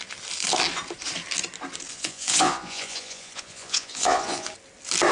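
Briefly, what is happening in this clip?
Chef's knife chopping bok choy stalks on a wooden cutting board.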